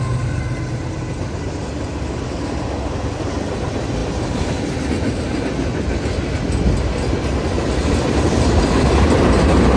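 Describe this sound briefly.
Diesel freight locomotive's multi-chime air horn blowing a run of long blasts with one shorter one.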